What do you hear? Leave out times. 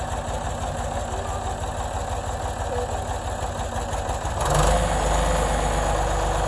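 Ford backhoe loader's engine idling steadily with an even low pulse.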